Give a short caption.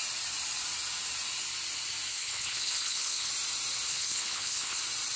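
Harbor Freight purple HVLP spray gun blowing compressed air with its trigger held, a steady high hiss. The gun is running full bore at 40 PSI with no paint.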